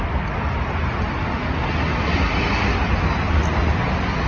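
Steady low rumble of city background noise, like distant road traffic, with no distinct event standing out.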